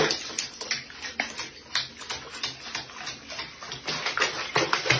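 Bathwater splashing and sloshing in a sink as a cat paws at it, in short irregular splashes, with a few short low cat sounds among them.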